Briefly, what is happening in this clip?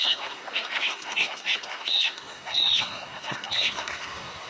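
A flock of black-headed gulls calling over and over in short, high cries while they flap and splash on the water, squabbling over food.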